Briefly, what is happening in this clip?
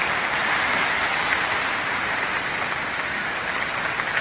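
Steady rain falling.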